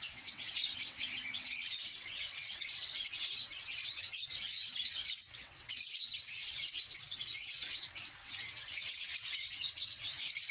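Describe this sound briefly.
A dense, continuous chorus of high chirping from many small birds in an aviary.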